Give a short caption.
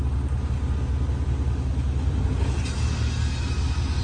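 Chevrolet Silverado pickup's engine idling steadily.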